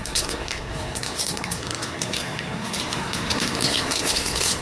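Crinkling and rustling of a small shiny plastic packet being squeezed and handled, with quick irregular crackles.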